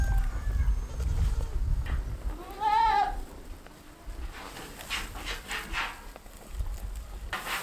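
A sheep bleats once, a high, quavering call about two and a half seconds in, and is followed by a run of short rustling, crunching sounds of the animals pulling at and chewing hay.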